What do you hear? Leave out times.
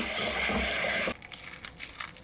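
Kitchen sounds of handling hard-boiled eggs.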